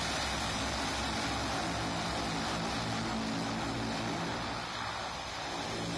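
Twin turboprop engines of a Canadair CL-415 firefighting water bomber running as it taxis, a loud steady propeller drone with a rushing noise over it.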